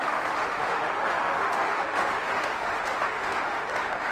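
Audience applauding at the end of a talk: steady clapping from many hands in a lecture hall.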